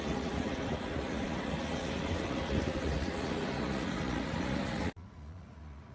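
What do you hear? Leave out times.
Heavy diesel machinery running loud and steady, with a dense rushing noise.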